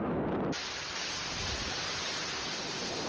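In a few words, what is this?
demolition blast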